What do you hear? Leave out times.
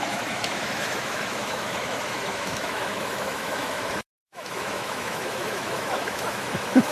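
Steady rushing of a shallow stream running over rocks in small cascades.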